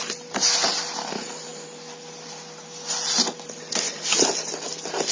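Sheets of patterned scrapbooking paper rustling and sliding against one another as they are handled and turned over, in irregular bursts with a quieter lull about halfway through.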